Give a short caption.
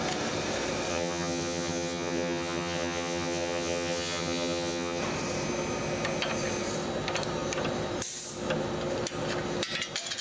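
Electric drill running with a steady motor hum as its twist bit bores the over-tightened oil pressure switch's pipe-thread hole oversize in a magnesium Volkswagen engine case, cutting chips.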